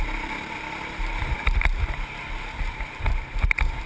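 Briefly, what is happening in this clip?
Honda CRF450X single-cylinder four-stroke dirt bike engine running under way, its pitch rising and falling with the throttle, with wind buffeting the helmet-mounted microphone.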